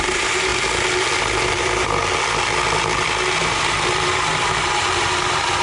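Cordless 6-inch mini electric chainsaw running steadily while cutting through a wooden 2x4: a steady motor whine with the chain chewing through the wood.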